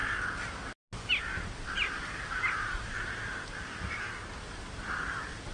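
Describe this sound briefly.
Three corvid recordings in turn, separated by two brief silent cuts. First a dense, continuous high chattering in the Eurasian magpie recording.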